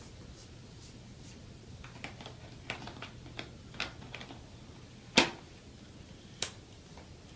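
Small clicks and ticks from working a Canon DSLR fitted with a Canon EF 75-300mm f/4-5.6 III USM zoom lens during an operation check: a scatter of light clicks, then one sharp click about halfway through and another about a second later.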